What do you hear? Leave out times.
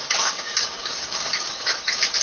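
Hands rubbing and squeezing a wet borzoi's soaked coat during a bath, giving faint, irregular wet clicks and squelches.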